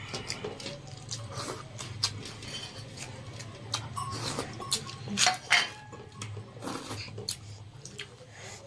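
Eating sounds: fingers working rice and curry on steel plates, with small taps and clinks of the steel plates and bowls and mouth sounds of chewing. Two louder knocks come close together about five and a half seconds in.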